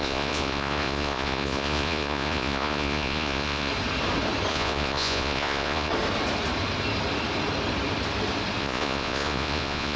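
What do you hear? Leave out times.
Passenger train rolling along jointed track, heard from the rear of the train.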